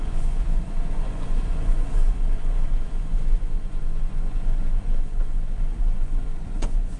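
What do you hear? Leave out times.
Mercedes-Benz Unimog engine running under way with a steady low drone, heard from inside the cab.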